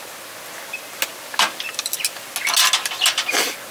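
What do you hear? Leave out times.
Small birds chirping, with short high calls repeating throughout.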